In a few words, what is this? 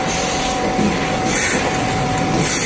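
press brake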